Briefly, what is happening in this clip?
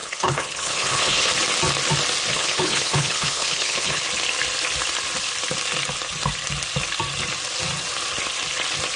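Sliced onions and cumin seeds sizzling as they fry in hot oil in a pot, stirred with a spoon that knocks and scrapes against the pot.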